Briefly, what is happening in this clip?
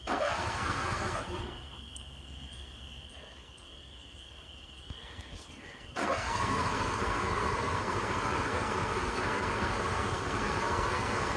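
Cold John Deere riding lawn mower engine being cranked by its starter.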